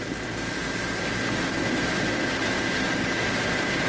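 Steady hiss and low hum of an old film soundtrack, with a faint high steady whine, slowly growing a little louder.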